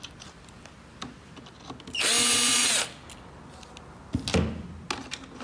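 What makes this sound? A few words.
cordless drill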